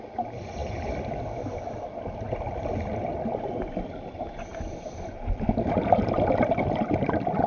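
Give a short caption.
Scuba regulator exhaust bubbles, heard underwater as divers breathe out.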